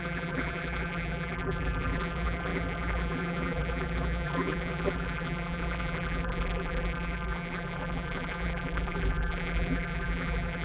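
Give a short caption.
Kubota L4018 tractor's diesel engine running steadily under load as the tractor creeps up a very steep, rocky slope, heard from the driver's seat.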